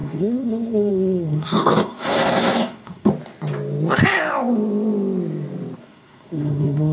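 Angry, defensive cat growling in long, low, drawn-out yowls, three in all, with sharp hisses between them about one to two seconds in and another short hiss near the middle.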